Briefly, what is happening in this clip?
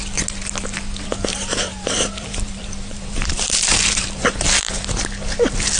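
Cat gnawing on a dry treat held in its paws, close to the microphone: irregular crunching bites throughout over a steady low hum.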